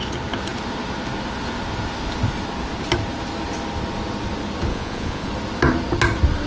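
Metal wrench and tool clinking against a BMX cassette hub as they are worked onto the cog: a few light ticks, then a cluster of sharper metallic clanks near the end.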